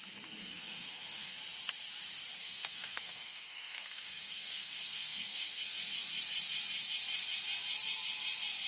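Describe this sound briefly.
A steady, high-pitched shrilling insect chorus.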